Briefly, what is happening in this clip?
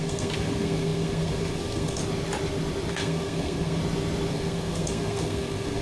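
Scattered, irregular clicks of computer keys and a mouse as a 3D model is edited, over a steady low hum.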